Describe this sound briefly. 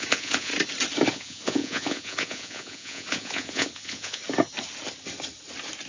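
Irregular light clicking and tapping of handwork, over a steady high-pitched insect drone with short rising chirps repeating at intervals.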